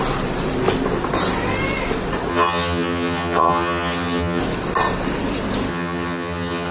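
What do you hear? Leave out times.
Leftover cooked rice being mashed in a bowl with a hand masher.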